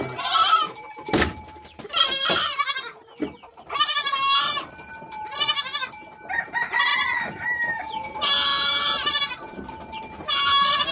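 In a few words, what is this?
goat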